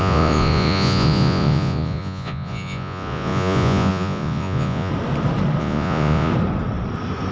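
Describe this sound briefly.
Cardboard shipping box being opened and the boxed drill stand slid out and handled: irregular scraping and rustling of cardboard.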